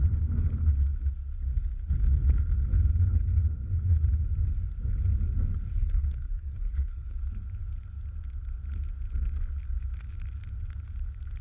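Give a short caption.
Engine of a snow-plowing machine pulling an Ebling back blade, running under load.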